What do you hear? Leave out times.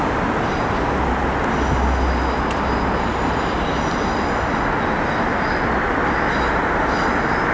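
Diesel multiple unit formed of two Class 153s and Class 170 unit 170510 pulling away, a steady loud run of engine and wheel noise with a low rumble.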